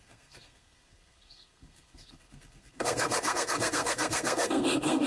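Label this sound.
hand saw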